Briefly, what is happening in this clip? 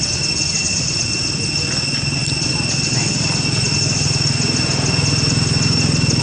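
Insect chorus: a steady high-pitched drone of two constant tones, with a faster pulsing buzz above them.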